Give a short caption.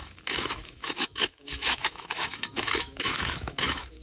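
A hand digging tool scraping and knocking against soil and stones, with many irregular, closely spaced strikes and scrapes.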